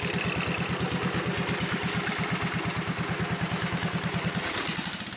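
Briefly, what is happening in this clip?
A garden pulling tractor's small engine running steadily just after a choked start, with evenly spaced firing beats.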